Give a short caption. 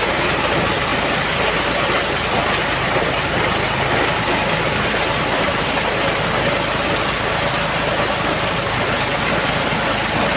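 Water pouring and splashing heavily off a wooden Persian wheel (rahat) into a channel, a loud steady rush, with a steady low hum from the electric motor that drives the wheel underneath.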